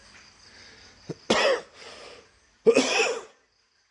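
A person coughing twice, about a second and a half apart, the second cough a little longer. Crickets chirr faintly and steadily behind.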